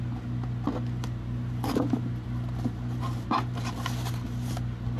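Satin ribbon being untied and pulled off a cardboard gift box: soft rustles and a few light taps and clicks of the box being handled, the loudest about three and a half seconds in, over a steady low hum.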